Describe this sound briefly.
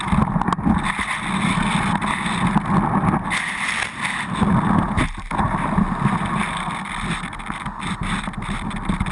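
Skis sliding and scraping over packed snow at speed, mixed with wind rushing over the GoPro Hero2 camera mounted at ski level: a loud, steady rush of noise that swells and eases as the skier turns.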